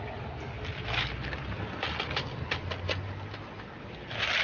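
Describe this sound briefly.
Dry cat kibble rattling out of a clear plastic jar onto concrete.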